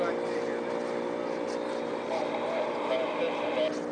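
An engine idling steadily, a constant even hum that does not rise or fall, with faint voices over it.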